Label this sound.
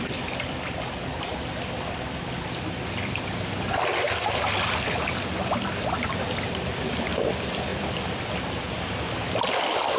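water splashing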